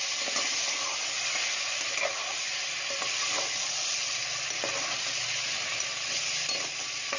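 Chicken pieces sizzling in hot oil with ginger-garlic paste in a metal pot, stirred with a metal slotted spoon that scrapes and knocks against the pot every second or so. The chicken is being browned while its own water cooks off.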